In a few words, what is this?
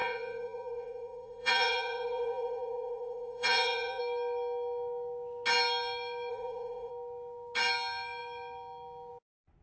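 church bell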